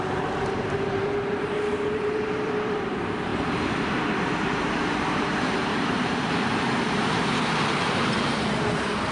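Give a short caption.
Fire trucks on an emergency run: a heavy truck's engine and tyre noise passing by, with a tone that slowly falls in pitch.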